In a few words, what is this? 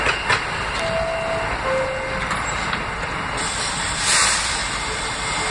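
subway train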